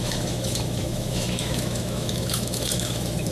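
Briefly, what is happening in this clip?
Close-up sounds of people eating: scattered crisp bites and wet chewing.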